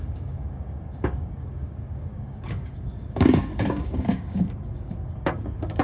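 Metal kitchen tongs clicking and knocking against an air fryer's perforated basket and a plate: scattered sharp clicks, with the loudest cluster a little past halfway and a few more near the end, over a steady low background.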